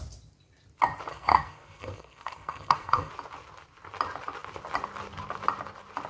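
Badger-hair shaving brush swirled fast in a bowl, whipping shaving soap into lather: a quick run of small clicks and scratchy swishes that starts about half a second in.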